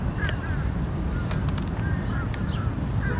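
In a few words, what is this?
crow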